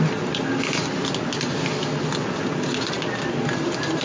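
A sheet of paper being folded and creased by hand against a desk: faint rustling with scattered soft crackles.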